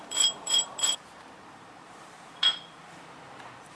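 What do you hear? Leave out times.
Steel-wire blowgun dart tip rubbed back and forth by hand on a flat abrasive grinding wheel to sharpen it.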